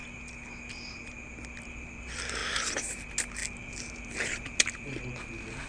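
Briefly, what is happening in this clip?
A person biting and chewing juicy yellow watermelon: scattered small wet clicks.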